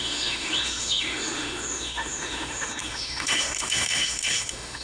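Songbirds singing in woodland: a run of short, high, descending whistled notes repeating about twice a second, with a quick burst of sharp high notes about three and a half seconds in.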